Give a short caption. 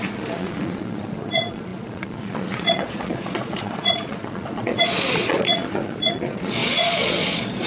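Low-speed dental handpiece with a rubber prophy cup polishing a dog's teeth, run in about five short spurts of high hiss and wavering whine with quieter gaps between.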